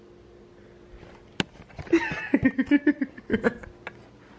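A person's wordless voice sounds in quick pulses about one and a half seconds in, then a loud drawn-out vocal sound at the end, after a sharp click, over a steady low hum.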